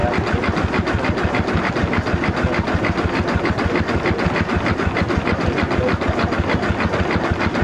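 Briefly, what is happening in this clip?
Small vertical multi-cylinder marine steam engine running steadily, with a rapid, even beat of exhaust and valve gear.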